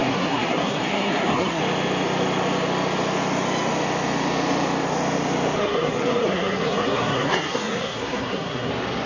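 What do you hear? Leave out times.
Frontier OS35 portable bandsaw mill with its engine running and its band blade sawing through a cedar log, a steady engine note under the hiss of the cut.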